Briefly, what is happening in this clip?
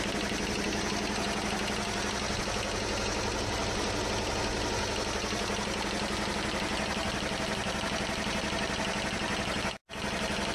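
10 HP piston air compressor running steadily after a cylinder-head service, with a low hum under it. One head had not been drawing air and the compressor was making too little air; its sound has changed now that it draws properly.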